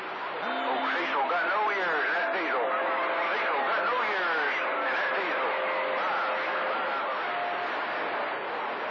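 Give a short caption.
CB radio receiving long-distance skip on channel 28: steady static hiss with faint, unintelligible voices buried in it and steady tones from other stations' carriers that come and go, its loudness shifting as the signals fade in and out.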